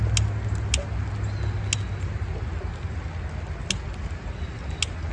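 Young wood fire in a stone fire pit crackling, with about six sharp, irregular pops, over a steady low rumble.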